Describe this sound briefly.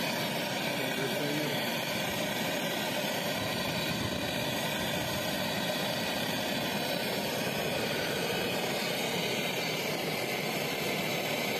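Handheld brazing torch flame burning with a steady rushing hiss as a copper joint at a refrigerant filter drier is brazed.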